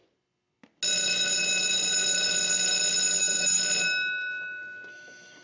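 Electric school bell ringing loudly for about three seconds, starting about half a second in, then stopping and ringing down over the next second: the bell for the change of classes.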